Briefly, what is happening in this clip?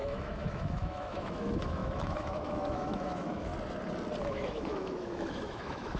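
Sur Ron Light Bee X electric dirt bike under way on a trail: the motor's whine rises and falls with speed over wind noise on the microphone and tyre and chain noise.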